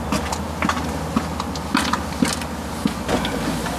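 Irregular light clicks and taps, the sharpest about two seconds in, over a steady low hum.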